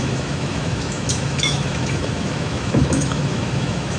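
A small fork clinking lightly against a dish a few times while pasta is eaten.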